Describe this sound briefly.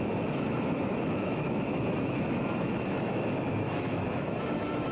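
Jet aircraft engines running steadily, an unbroken loud noise with a faint whine on top.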